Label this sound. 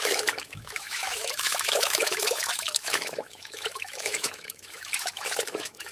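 water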